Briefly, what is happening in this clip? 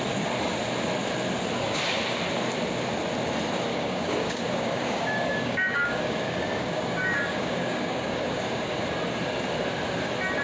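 Steady, loud mechanical rolling noise.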